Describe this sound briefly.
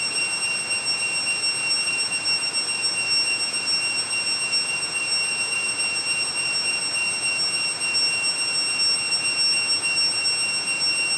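Steady, high-pitched insect drone over the even rush of a shallow forest stream.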